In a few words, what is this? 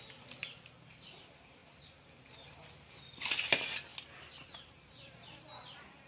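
bowl scraping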